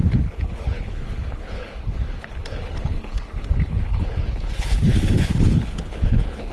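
Wind buffeting an action camera's microphone on a moving mountain bike, with a gusty low rumble of tyres on the trail and small clicks and rattles from the bike. A stretch of louder hiss comes about five seconds in.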